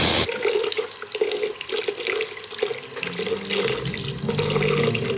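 A loud burst of static hiss cuts off about half a second in, giving way to water running from a tap into a sink, splashing unevenly.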